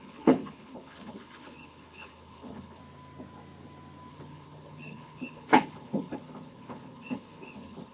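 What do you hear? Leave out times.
Scattered sharp knocks and clicks over a quiet background.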